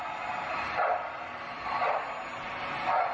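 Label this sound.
dog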